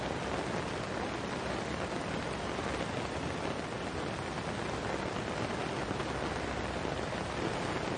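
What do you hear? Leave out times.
Heavy rain pouring down steadily onto the ground and into standing puddles.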